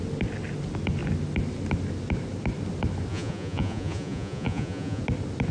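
Stylus tip tapping and briefly dragging on an iPad's glass screen while handwriting, a sharp irregular click at each stroke, about two a second, over a low steady hum.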